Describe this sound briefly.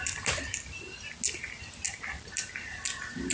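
Java macaque grooming a person's hair right by the microphone.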